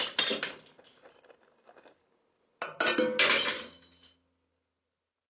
parking place at super market.
stafsäter recordings.
recorded july, 2008.